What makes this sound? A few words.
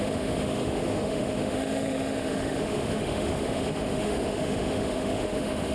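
motorcycle engine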